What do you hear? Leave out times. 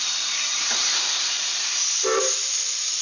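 Loud, steady steam hiss from standing industrial steam locomotives Bagnall No.401 and RSH NCB No.49, with occasional short knocks.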